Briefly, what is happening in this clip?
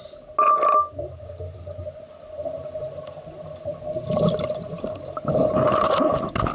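Scuba diver breathing through a regulator underwater.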